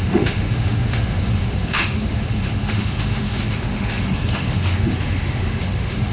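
Wet rubbing and squelching of hands working shampoo lather into a wet Maine Coon's coat, with scattered small clicks and a sharper click about two seconds in, over a steady low hum. A few brief high chirps come in the second half.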